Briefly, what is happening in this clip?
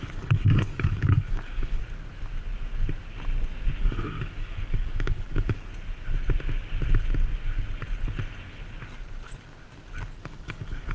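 Downhill mountain bike clattering over a rough, rocky trail: chain and frame rattling and tyres crunching on dirt and stones, with a run of hard knocks.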